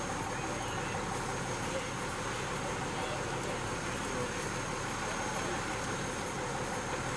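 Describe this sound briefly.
Steady drone of a fire engine's diesel engine and pump running to supply the hose lines.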